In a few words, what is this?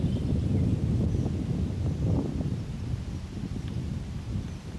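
rumble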